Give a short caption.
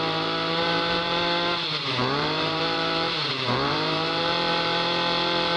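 Tanaka 23cc two-stroke brush cutter engine running.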